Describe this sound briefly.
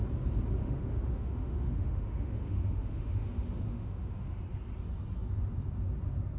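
Car travelling at freeway speed.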